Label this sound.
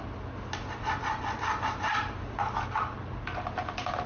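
palette knife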